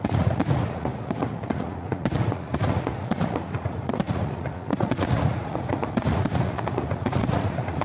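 Fireworks display: aerial firework shells bursting in rapid succession, several sharp bangs a second over a continuous low rumble.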